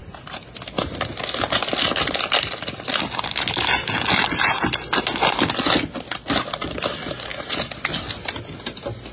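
Plastic wrapper of a Prizm basketball card pack being torn open and crinkled by hand, a dense run of irregular crackles and rips.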